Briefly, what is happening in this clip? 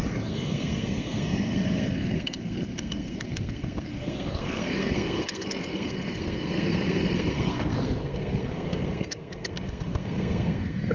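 Electric blower fan of an inflatable bouncy castle running steadily, a continuous low drone as it keeps the castle inflated.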